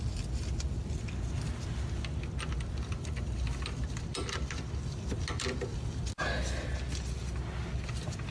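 Small metal clicks and clinks of CV joint bolts, serrated washers and a hex key being handled and started in by hand, with a few sharp ones about four and five and a half seconds in, over a faint steady low hum.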